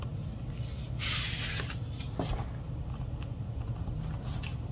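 Hands handling a paper-covered cardstock card: a short paper rustle about a second in, then a few light taps and scrapes as the card is picked up, over a low steady hum.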